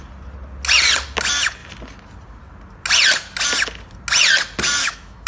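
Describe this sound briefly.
Kingson battery-powered electric pruning shear cutting through a wooden branch.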